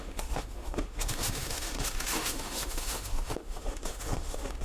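Close-miked crunching and chewing of shaved ice and foam ice, with a spoon scooping through the ice: irregular crisp crackles, denser about two seconds in.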